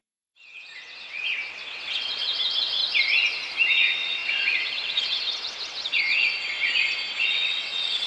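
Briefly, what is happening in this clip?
A nature ambience of many small animals calling, with repeated high looping chirps and whistles.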